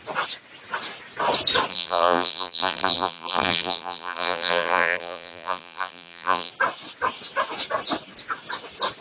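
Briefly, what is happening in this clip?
Red junglefowl in a pen: a few short flurries of wing flapping and some low clucks.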